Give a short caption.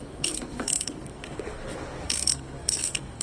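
Socket ratchet clicking in short bursts on its return strokes while a tight 10mm bolt is undone.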